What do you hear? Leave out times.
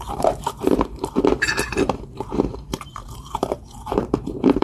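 A person biting and chewing crunchy balls of Georgia White kaolin clay close to the microphone: a run of dry, irregular crunches.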